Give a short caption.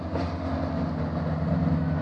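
Diesel railcar set 'De Kameel' passing over a level crossing and pulling away.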